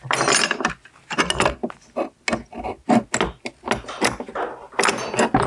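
Irregular metallic clatter and knocks from steel angle-iron pieces being handled and clamped at a drill press.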